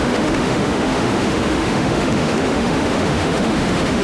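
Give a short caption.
Motorcycle cruising at highway speed: a steady, loud roar of wind on the microphone mixed with the engine's drone, unchanging throughout.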